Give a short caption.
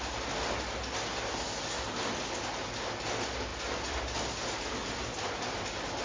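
Chequebook production line running: a dense, rapid mechanical clatter of paper-handling machinery, with a low hum that swells and fades.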